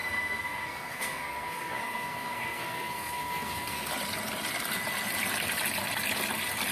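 The circulating pump of a portable membrane biogas digester running, with a steady high whine over the rush of slurry moving through its pipes. The rushing grows stronger in the second half, and the sound cuts off suddenly near the end.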